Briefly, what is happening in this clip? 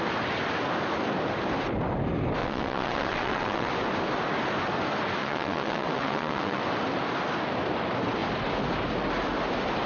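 A steady, loud rush of wind over the microphone, mixed with the roll of Seismic Alpha urethane skateboard wheels on asphalt, from a downhill skateboard at high speed.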